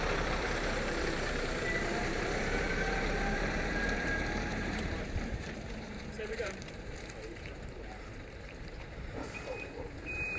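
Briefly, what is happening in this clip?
Scania 94D lorry's diesel engine running and revving as it manoeuvres.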